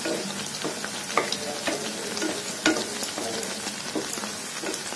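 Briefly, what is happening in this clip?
Malpua batter sizzling as it fries in hot ghee in a frying pan.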